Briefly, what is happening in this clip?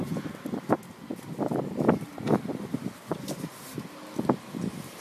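Wind buffeting the phone's microphone in irregular gusts.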